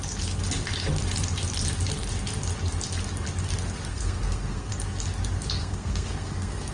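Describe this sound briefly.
Cashew nuts sizzling and crackling in hot ghee in a nonstick pan as they roast toward light brown: a steady hiss with fine spitting crackles.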